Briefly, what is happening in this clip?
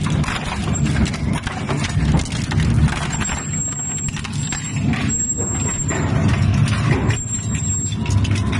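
Twin-shaft shredder running with a steady low motor hum while its hooked cutter discs crush and tear plastic containers, with dense cracking and snapping throughout.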